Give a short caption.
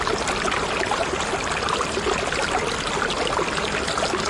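Running water, a steady babbling stream with a fine crackle and no breaks. A faint steady low tone lies underneath.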